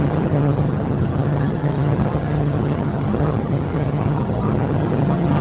Spain, Cadaqués, Passeig - Passeig
This recording is some acoustic hybrid of a kind i like very much. On the left: the lively background noise of a restaurant. On the right: much less obstrusive sounds of a movie on TV from a flat. In front: arising from time to time, the backwash of waves on the beach, the deep presence of nature.